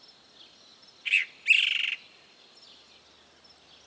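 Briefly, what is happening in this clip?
Chalk-browed mockingbird (sabiá-do-campo) singing.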